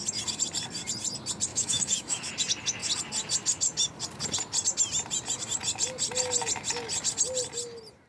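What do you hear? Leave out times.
Blue tit nestlings begging inside a nest box: a dense, rapid, high-pitched chirping.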